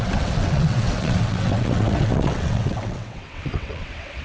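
Wind buffeting the microphone over the low, steady hum of a boat's motor. Near the end the sound drops abruptly to much quieter.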